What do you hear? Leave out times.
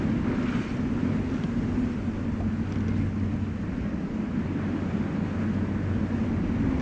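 Steady rush of wind and sea as a sailing yacht drives through a rough, whitecapped ocean, with wind buffeting the microphone into a low rumble. A few light knocks come from the boat.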